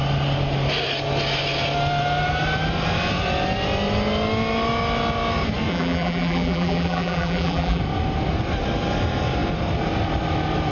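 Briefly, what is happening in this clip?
Yamaha FZ6 Fazer's 600 cc inline-four engine heard onboard at race pace, its revs rising and falling again and again as the rider accelerates, shifts gear and brakes for corners. A steady rush of wind noise runs underneath.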